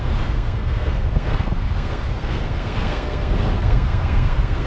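Strong wind buffeting the microphone as a heavy, steady rumble, over the rush and splash of water along a sailboat's hull as it sails upwind; the water noise swells in uneven surges.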